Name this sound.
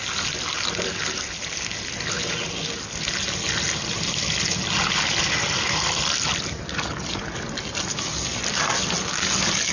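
water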